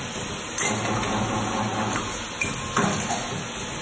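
Wire ring making and welding machine running: a steady hiss and hum, with a sharp metallic clunk roughly every two seconds as it cycles.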